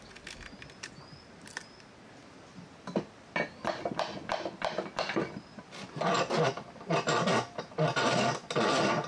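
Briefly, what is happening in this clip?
Metal tools knocking and clanking on the rusty steel parts of an old water pump during disassembly: bursts of sharp, ringing metallic strikes separated by quieter stretches.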